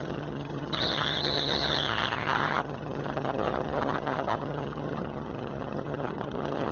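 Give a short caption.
Wind rushing over the microphone of a moving vehicle, with steady road and engine noise underneath.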